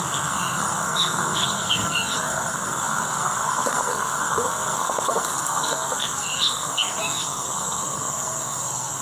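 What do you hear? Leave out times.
Birds calling in the open.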